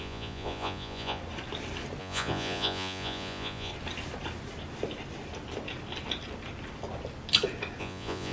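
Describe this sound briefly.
Close-miked chewing of lobster tail meat: soft, wet mouth clicks and smacks scattered throughout.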